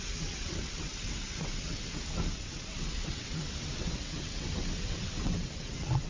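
Heritage passenger train hauled by a preserved industrial steam locomotive, running along the line: a steady hiss over a low rumble, with irregular knocks and rattles.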